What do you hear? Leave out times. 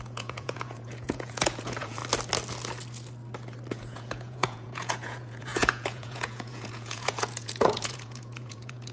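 Hands opening a small cardboard box of trading cards and handling the foil-wrapped card stack inside: irregular taps, scrapes and foil crinkling.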